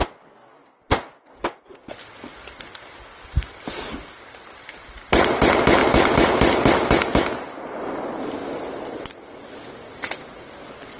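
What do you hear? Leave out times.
Gunshots: a few single shots.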